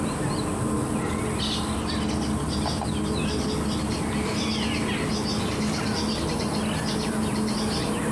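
Many birds chirping together, short high calls overlapping thickly from about a second in, over a steady low hum.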